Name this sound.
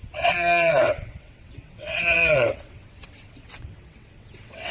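deer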